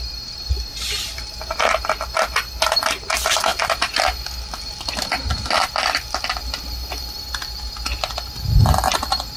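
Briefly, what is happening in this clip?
Brushless-motor RC crawler with a belt-driven 3542 1000kv outrunner creeping at very low throttle: several short spells of faint, quick clicking and rattling from the drivetrain, separated by pauses, over a faint steady high whine.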